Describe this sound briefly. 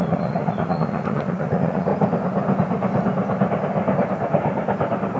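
Steam locomotive working under steam, its exhaust chuffing in a fast, steady, even beat.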